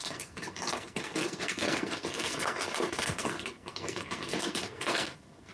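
Thin origami paper rustling and crinkling as it is handled and folded: a run of faint, irregular crackles that dies away near the end.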